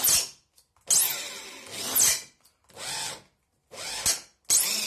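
Cordless drill driving an M5 tap into a brass air fitting, cutting the internal thread. It runs in about five short bursts with brief stops between, its whine sliding in pitch each time it speeds up and slows down.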